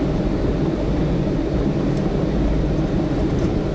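Steady, loud low rumbling noise, with a few faint light clicks about two and three and a half seconds in.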